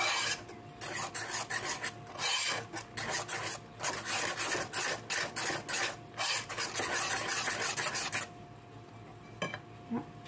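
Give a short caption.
Wire balloon whisk mixing flour into wet banana batter in a large glazed ceramic bowl, the wires scraping and rubbing against the bowl in repeated strokes.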